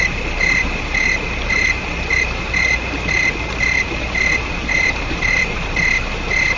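Insects chirping, likely crickets: a regular high chirp about twice a second over a steady high trill.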